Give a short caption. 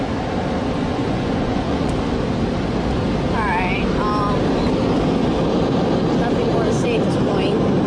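Automatic car wash blow dryers running, a loud, steady rush of air heard from inside the car.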